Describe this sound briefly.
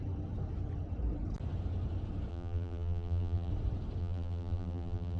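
Fishing boat's engine running steadily, a low hum with a haze of wind and water noise over it.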